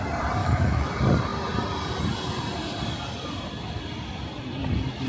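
Busy city road traffic: cars, buses and trucks going past in a steady rumble, swelling a little as vehicles pass close.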